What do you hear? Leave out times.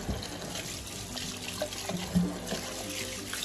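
Kitchen tap running steadily into a stainless steel sink full of water, splashing over vegetables being rinsed.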